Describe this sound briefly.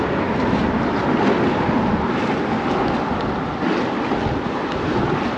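Steady wind rushing over the microphone, with choppy sea water below.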